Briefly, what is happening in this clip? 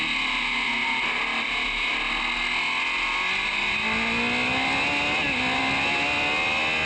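Open-wheel racing car's engine heard from on board at full racing speed.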